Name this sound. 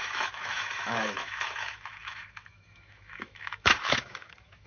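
candy bowl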